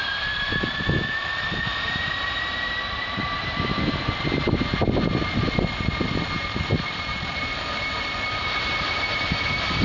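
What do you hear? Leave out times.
Airbus A310-308F freighter's twin General Electric CF6 turbofans at take-off thrust.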